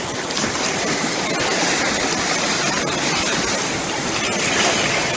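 Steady wind and sea-wave noise, with wind on the microphone.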